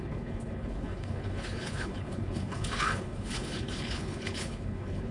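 Knife slicing through a log of rolled hopia pastry dough on a plastic sheet: a few faint scraping, rustling strokes, the loudest a little past two and a half seconds in, over a low steady hum.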